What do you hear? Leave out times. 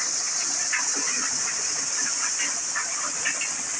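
Engine-driven maize thresher running and shelling cobs: a steady high hiss from the machine with irregular short crackling bursts as cobs are fed in and beaten.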